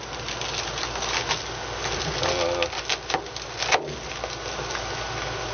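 Crinkling and crackling of a reflective bubble-foil insulation panel being handled and pressed into a ceiling vent opening, over a steady low hum.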